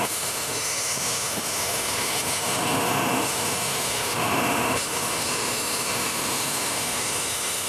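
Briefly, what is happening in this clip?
Plasma cutter cutting through the steel floor pan of a Holden Commodore body shell: a loud, continuous hiss and buzz from the arc and air jet.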